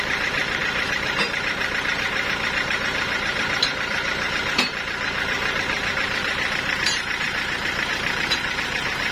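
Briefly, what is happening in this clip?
Band sawmill running steadily with an even machine hum.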